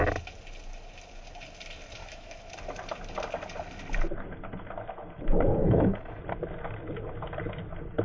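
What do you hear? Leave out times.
Water sloshing and bubbling against an underwater action camera's housing, with scattered knocks and low bumps.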